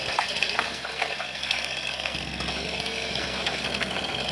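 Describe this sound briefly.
Two-stroke chainsaw blipped a few times.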